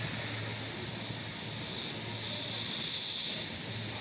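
Steady outdoor city background noise with a low hum and a hiss that swells briefly about three seconds in.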